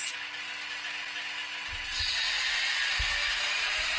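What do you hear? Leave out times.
Zimo sound decoder in a TT-scale class 131 'Ludmilla' model diesel locomotive playing its diesel engine sound through the model's small speaker.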